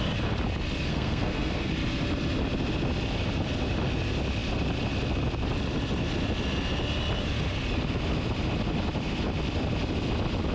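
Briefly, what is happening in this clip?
Steady loud rushing noise with a faint engine tone that drifts up and down, as from a moving vehicle with wind on the microphone.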